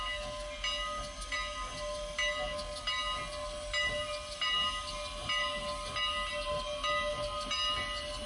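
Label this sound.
steam train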